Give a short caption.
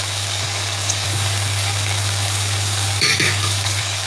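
A spoon stirring rice in an electric rice cooker's pot, clicking against the metal about half a dozen times over a steady hiss.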